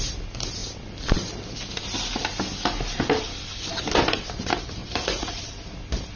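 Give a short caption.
A sheet of white paper being folded and creased by hand on a cloth-covered table: intermittent rustling and sliding with sharp creasing strokes.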